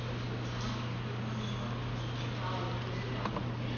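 Loud, steady low-pitched motor hum that does not change, with faint voices in the background and a light click about three and a half seconds in.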